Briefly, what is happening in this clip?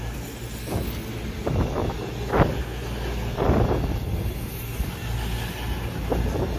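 CrossCountry Voyager diesel multiple unit moving slowly along the platform, its underfloor diesel engines running with a steady low hum.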